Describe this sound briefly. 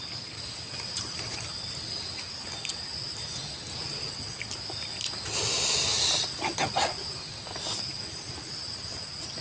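Close-up eating sounds: fingers handling leaves and food, chewing and scattered sharp crunches.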